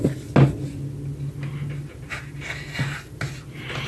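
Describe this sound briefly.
Thin metal pry tool working into the seam of a clipped-together plastic device housing, with sharp clicks and snaps as the plastic catches give.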